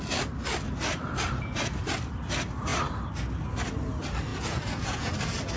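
A run of quick rubbing, scraping strokes, two or three a second, growing fainter after about three seconds.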